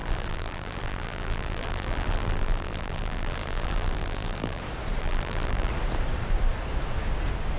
Mospalomas dunes, Gran Canaria, wind in brushes
San Bartolomé de Tirajana, Las Palmas, Spain, 29 January